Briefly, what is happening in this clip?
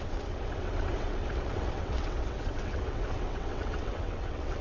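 Steady road and engine noise inside a Volvo 780 semi-truck cab cruising at highway speed, mostly a deep, even rumble.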